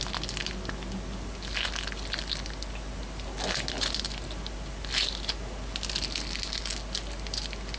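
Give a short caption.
Plastic piping bag crinkling as it is squeezed, pressing out glossy glitter slime with soft sticky crackles.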